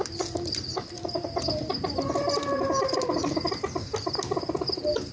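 Chukar partridge calling faintly: a rapid run of clucks lasting a couple of seconds, starting about half a second in, over a steady high insect trill.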